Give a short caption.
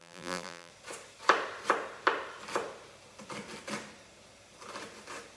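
Kitchen knife chopping onion on a cutting board.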